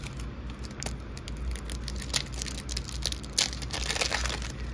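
Foil Pokémon TCG mini booster pack wrappers crinkling and crackling as they are handled and torn open, with a dense run of crackles about four seconds in.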